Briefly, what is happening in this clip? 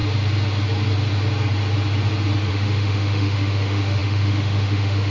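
A steady low machine hum with a layer of hiss, even in pitch and level throughout.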